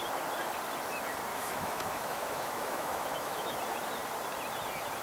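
Steady rushing splash of hot water from an erupting geyser, the Waterfall Geyser's outflow spilling into the neighbouring pool.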